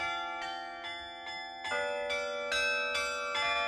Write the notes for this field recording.
Beffroi de Bergues - Département du Nord, Maître carillonneur : Mr Jacques Martel